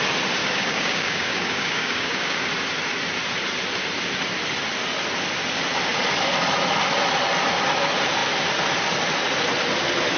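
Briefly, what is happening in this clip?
Several battery-powered Plarail toy trains running at once on plastic track: a steady mix of small gear motors whirring and wheels rattling over the track, with faint motor whines coming and going as trains pass.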